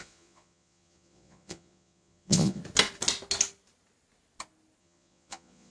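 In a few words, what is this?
pendulum clock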